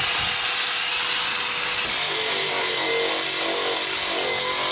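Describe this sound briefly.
Eastwood Contour SCT surface conditioning tool with an abrasive wheel running against a car's painted trunk lid, stripping the paint.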